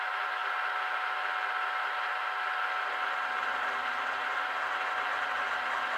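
Geared mill-drill running at its slow 280 rpm speed with a steady gear whine, a four-flute end mill taking a 2 mm cut in cast iron. A lower rumble joins about two and a half seconds in.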